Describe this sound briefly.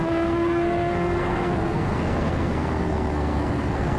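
Kawasaki H2R's supercharged inline-four engine pulling hard at highway speed under wind rush. Its note climbs slowly and falls back sharply several times as the rider eases off or changes gear.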